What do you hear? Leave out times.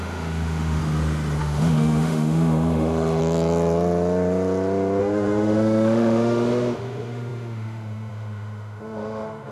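Alfa Romeo GTV rally car's engine under hard acceleration as the car drives through bends at stage speed. The pitch climbs through the gears several times, dropping at each upshift or when the driver lifts off for a corner.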